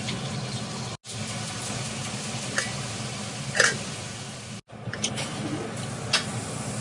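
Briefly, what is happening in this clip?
Gas burner flame hissing under a stainless steel pot of water coming up to heat, with a few light metallic clinks of the pot's lid being lifted.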